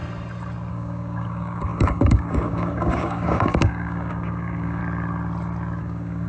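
Paddle handling on an inflatable stand-up paddleboard: a short cluster of knocks and splashy clicks about two to three and a half seconds in, over a faint steady low hum.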